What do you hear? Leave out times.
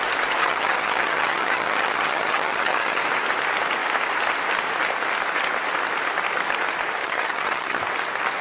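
Crowd applauding.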